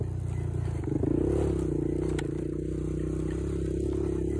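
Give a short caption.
Honda TRX250EX quad's single-cylinder four-stroke engine running while riding, its note rising and falling several times as the throttle is worked.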